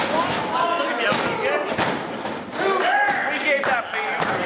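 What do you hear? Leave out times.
Spectators' voices shouting and talking over one another, broken by several thuds of wrestlers' bodies hitting the ring mat.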